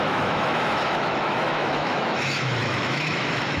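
Heavy city road traffic: a steady, loud wash of car and motorcycle engine and tyre noise, with one engine's low hum standing out briefly past the middle.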